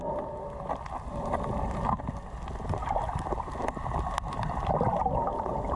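Muffled underwater water noise, a dense steady rush, from water moving around a camera filming while snorkelling, with many faint sharp clicks scattered through it.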